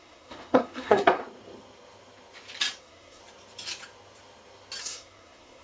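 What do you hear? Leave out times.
Small metal tools and parts clinking and clattering as they are handled and set down on a workbench, in about five short bouts.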